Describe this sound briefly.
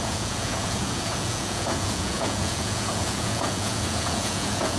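MAN Roland R 204E four-colour sheetfed offset press running.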